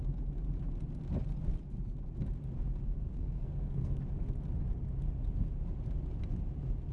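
Steady low rumble of a 2007 Ford Freestar minivan driving over a rough, patched road, heard from inside the cabin, with a few light knocks from bumps. The van is riding on newly replaced front struts.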